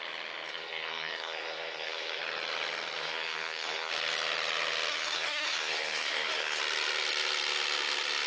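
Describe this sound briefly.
Propeller-driven piston engines of a Blackburn B-2 biplane and a light monoplane flying in formation.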